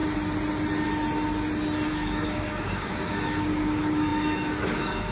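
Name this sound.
CNC router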